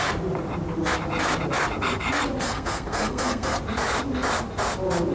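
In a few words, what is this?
airbrush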